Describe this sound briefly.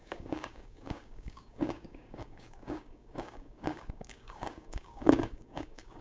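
Bites into freezer frost.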